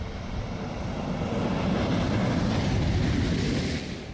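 A car passing on a rain-flooded road, its tyres hissing through standing water, growing louder as it comes closer. The sound fades out near the end.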